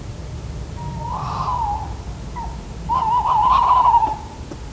Fen Covert, Halesworth, UK - Tawny owl in the darkening wood
Walking back at dusk through the marshy, spooky wood, I move quickly hoping to outrun the mosquitoes. Planes are always overhead and crows crow in the tree tops. Suddenly I hear an owl and stop. The call gets closer and all at once a dark shape flies across my path and zigzags away into the darkness between the trees. Maybe it was a trick of the fading light but it was much bigger than I expected. Western Europe is losing its bird populations fast. For future listening I want to be able to hear them still.
18 July 2018, ~21:00